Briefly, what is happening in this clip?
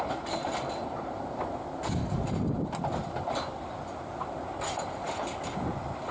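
Narrow-gauge passenger coaches rolling past over a low bridge, their wheels clattering in an irregular run of clicks and knocks over the rail joints.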